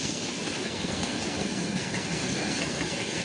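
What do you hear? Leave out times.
Soviet VL80K electric locomotive coasting with power off at the head of a freight train.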